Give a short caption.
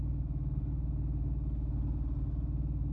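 2013 Ducati Monster 1100 EVO's air-cooled L-twin engine running at steady revs through a Termignoni exhaust.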